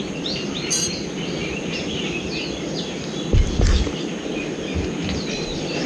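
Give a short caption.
Outdoor forest background with birds chirping on and off over a thin steady high tone.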